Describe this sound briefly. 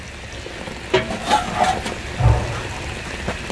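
Food sizzling in a metal pot on a wood stove.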